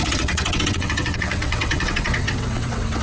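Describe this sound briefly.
Ratcheting hand winch clicking rapidly as it hoists a wild hog carcass off the ground.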